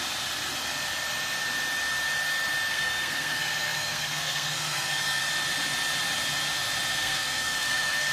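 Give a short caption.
3 kW spindle of a CNC router running its bit through MDF.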